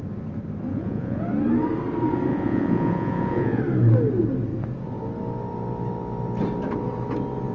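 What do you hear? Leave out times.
Mimaki UJF-6042 UV flatbed printer running.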